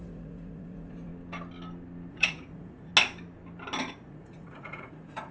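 Ceramic dishes clinking against each other as plates and bowls are lifted off a cupboard shelf: a string of short, sharp clinks, the loudest two near the middle.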